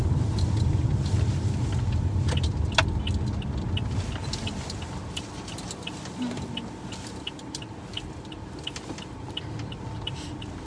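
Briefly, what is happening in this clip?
Road noise inside a moving car.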